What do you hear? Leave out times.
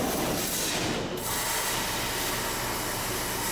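1 kW fiber laser cutting machine cutting lettering into steel sheet: a steady hiss of assist gas from the cutting head, dropping out briefly a few times as the head moves between letters.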